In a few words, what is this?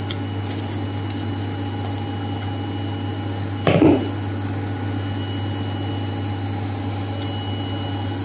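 electrical hum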